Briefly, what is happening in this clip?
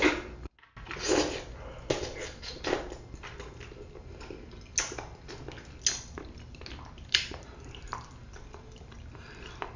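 Jjapaghetti noodles being slurped and chewed close to the microphone. Loud wet slurps come in bouts.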